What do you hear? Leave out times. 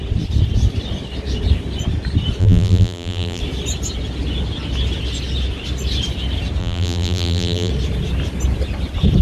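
A flock of small aviary birds, canaries and finches, chirping and twittering without pause, over a low steady rumble.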